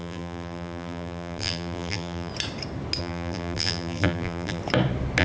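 Metal spoon scraping and clinking against a small jar as peanut butter is scooped out. A series of sharp clicks and scrapes starts about one and a half seconds in.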